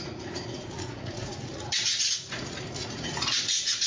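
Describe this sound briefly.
A group of caged budgerigars chirping and chattering.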